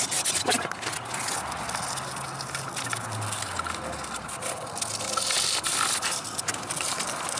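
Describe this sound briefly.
Small stiff bristle brush scrubbing oily carbon deposits out of the ports of a metal intake manifold runner plate, in quick short scraping strokes that come in bursts.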